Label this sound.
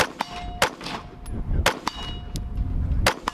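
rifle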